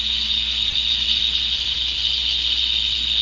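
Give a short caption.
Taig CNC mill running a program cut.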